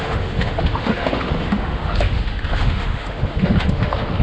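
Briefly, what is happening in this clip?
Water splashing and lapping around a kayak as it is paddled, in short irregular splashes, over a steady low rumble of wind on the microphone.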